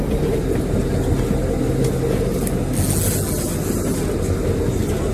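Boat motor running steadily with a low, even drone.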